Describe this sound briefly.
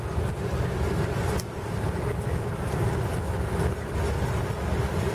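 Steady in-cabin drone of a Ford Mondeo Mk3's 2.2 TDCi four-cylinder turbodiesel cruising at about 2,000 rpm and 110 km/h, mixed with tyre and road noise.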